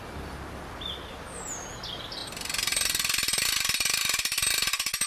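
A few bird chirps over quiet woodland background, then from about halfway a loud, rapid ratcheting buzz of dense clicks, like a fly reel's click-and-pawl drag as line is stripped off.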